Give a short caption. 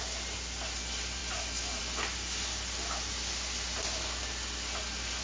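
Wooden spatula stirring grated coconut and soaked chana dal through jaggery-ghee syrup in a nonstick kadai, over a steady sizzle.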